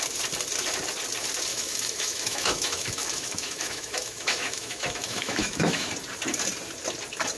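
Batter-coated striped bass fillets frying in hot oil in an electric deep fryer, a steady fine crackling sizzle. Two sharp clicks come about two and a half and five and a half seconds in.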